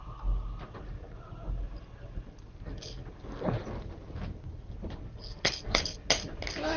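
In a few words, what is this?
rattle toy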